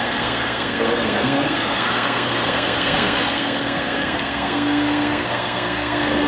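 Carpet-cleaning extractor's vacuum drawing through a hand tool passed over a carpet sample: a steady rushing hiss that grows louder and hissier between about one and a half and three and a half seconds in, with a humming tone that comes and goes near the end. The tool is extracting an oil stain that has been dissolved with solvent gel and emulsified.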